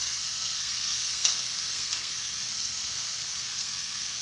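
Chicken pieces in rica-rica sauce sizzling steadily in a pan on a gas stove as they are stirred, with one sharp click about one and a half seconds in.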